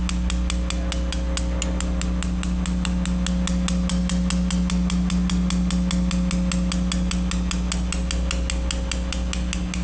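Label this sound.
ticking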